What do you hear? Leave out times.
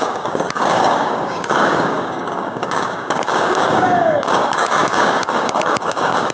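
Balloons from a giant balloon-sculpture dragon being popped by a crowd: a rapid, irregular stream of sharp pops over crowd chatter.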